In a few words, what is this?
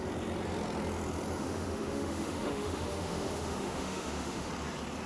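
go-kart engine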